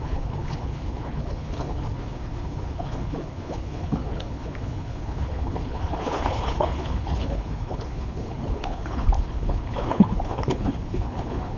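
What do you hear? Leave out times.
Bass boat sitting on the water.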